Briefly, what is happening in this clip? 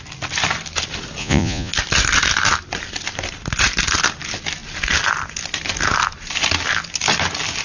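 Thin curls and flakes of dry bar soap being crushed and crumbled between the fingers: dense, dry crackling and crinkling.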